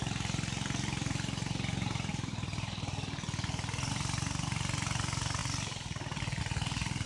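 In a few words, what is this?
outboard motor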